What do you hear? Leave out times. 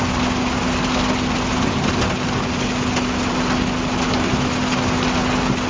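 Rubble Master RM 100GO! mobile impact crusher and its screening plant running under load while crushing asphalt: a loud, constant machine drone with a steady low hum.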